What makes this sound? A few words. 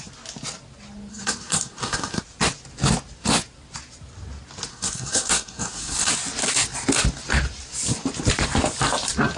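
cardboard box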